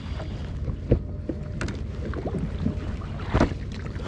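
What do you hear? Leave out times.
A double-bladed kayak paddle being picked up and worked against a small plastic kayak, giving several sharp knocks.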